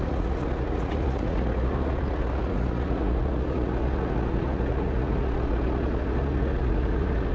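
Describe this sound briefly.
Compact tractor-backhoe engine running steadily under load as the backhoe digs and dumps dirt.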